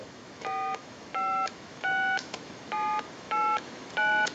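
Touch-tone keypad of a Telemania duck telephone sending DTMF tones: six short two-note beeps, one per key pressed, about two-thirds of a second apart, with the tail of one more right at the start. They are heard from the handset's earpiece through an amplified pickup, as the keys are dialled in order to check the keypad.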